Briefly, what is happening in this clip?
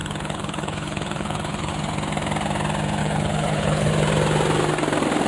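Quadcopter drone rotors buzzing: a dense, steady hum that grows gradually louder.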